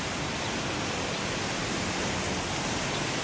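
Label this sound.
ambient noise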